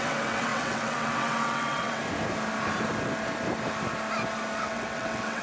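Wind rushing over the microphone above a steady engine hum that holds one pitch throughout.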